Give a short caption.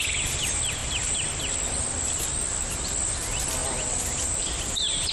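Outdoor ambience of birds calling.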